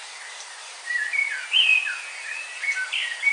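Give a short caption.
Small birds chirping.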